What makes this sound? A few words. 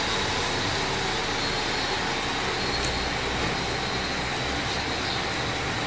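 traffic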